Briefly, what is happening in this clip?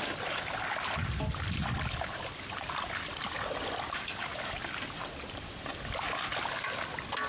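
Shallow muddy water splashing and trickling as a person wades and gropes in it by hand.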